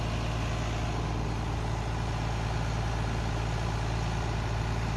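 John Deere tractor's turbocharged diesel engine idling steadily. It is running on diesel fuel system cleaner fed from a fuel injector flush tool to clean the injectors.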